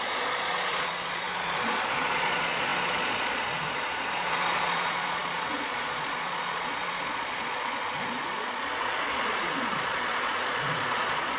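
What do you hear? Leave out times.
CNC router's trim-router spindle running at high speed with a steady high whine as the bit cuts shallow grooves into a sheet. Underneath.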